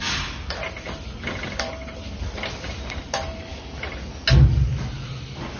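Metal spatula stirring and scraping frying onions in a metal kadai, with four sharp clinks against the pan that each ring briefly; the last, about four and a half seconds in, is the heaviest, with a low knock.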